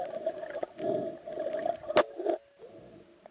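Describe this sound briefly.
Muffled underwater noise picked up by a camera in a waterproof housing: water swishing and gurgling against it in uneven surges, with a few sharp clicks or knocks.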